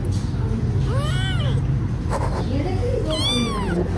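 Young kittens meowing: two high meows, each rising then falling in pitch, about a second in and near the end, with fainter small mews between.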